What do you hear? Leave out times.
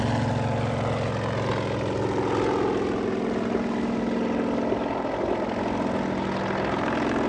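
Kamov Ka-26 helicopter's twin radial piston engines and coaxial rotors running as it lifts off and flies low past.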